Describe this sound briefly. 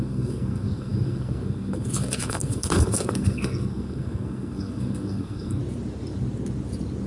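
A rooster's claws and beak clicking and scraping on floor tiles close to the microphone.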